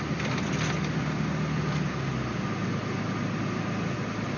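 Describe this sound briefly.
A 2007 Dodge in four-wheel drive on snowy roads, heard from inside the cab: steady engine and road noise.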